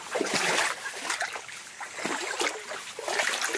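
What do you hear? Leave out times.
Footsteps wading through a shallow stream, the water sloshing and splashing with each stride.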